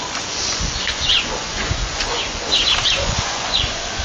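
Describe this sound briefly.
Small birds chirping: short, high calls scattered irregularly throughout, over a low, irregular rumble.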